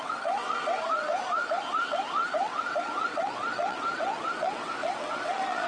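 Escort siren yelping, with quick rising sweeps repeating about three times a second and a few falling swoops mixed in near the end.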